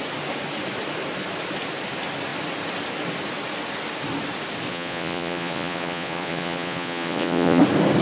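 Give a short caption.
Thunderstorm: rain falling steadily as a constant hiss, with rolls of thunder rumbling in a few times.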